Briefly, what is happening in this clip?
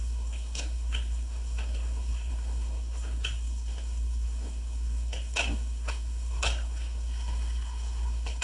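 Small plastic toy pieces clicking and tapping as they are handled and fitted into place.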